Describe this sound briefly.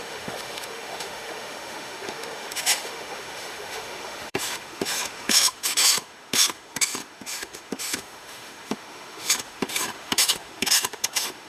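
Hand tool scraping or rasping in repeated quick strokes, in runs of several strokes broken by short pauses.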